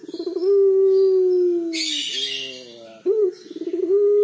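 Barbary dove (puter) cooing with a deep, bassy voice: twice, a short rising note, then a rapid rolling stutter, then a long held coo that sinks slightly in pitch.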